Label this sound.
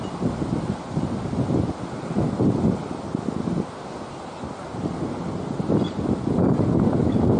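wind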